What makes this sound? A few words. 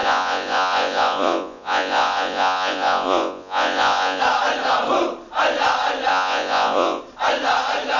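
group chanting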